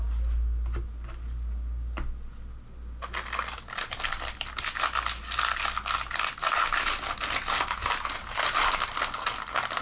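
A foil trading-card pack wrapper being torn open and crinkled by hand. The crackling starts about three and a half seconds in and goes on for about eight seconds, after a low rumble and a few light clicks.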